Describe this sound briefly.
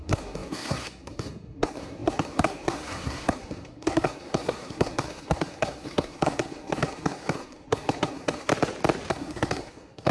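Fireworks going off in a rapid barrage.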